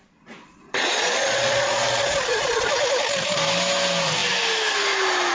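Angle grinder with a flap disc grinding mill scale and rust off steel down to bare metal: a steady hiss of abrasive on metal over the motor's whine. It starts about half a second in, the whine wobbles midway and sinks lower near the end, then it cuts off suddenly.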